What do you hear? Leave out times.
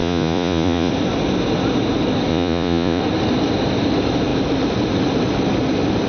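Steady cabin noise of a jet airliner descending on approach, heard from a window seat beside its underwing turbofan engine: an even rushing hum with a low drone and a faint high whine.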